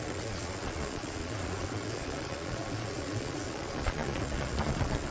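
Twin Suzuki outboard motors running at speed, a steady low engine hum under a loud rush of water from the wake. There are a few brief sharp knocks about three and a half to four and a half seconds in.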